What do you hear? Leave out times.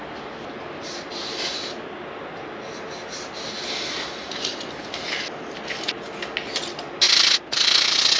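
A white foam block being sanded with a flat sanding stick.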